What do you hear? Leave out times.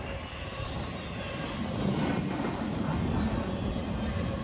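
Intermodal freight train rolling past, its steel wheels clacking over rail joints and squealing on the rails, with wind buffeting the phone's microphone.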